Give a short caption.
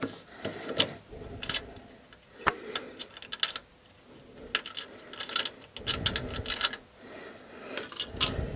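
Steel pliers clicking and scraping against metal in irregular sharp clicks while a snapped thread tap is worked out of a bolt hole.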